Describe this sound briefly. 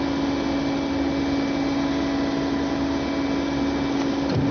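Large lattice-boom crane's diesel engine running steadily with a low rumble and a constant hum.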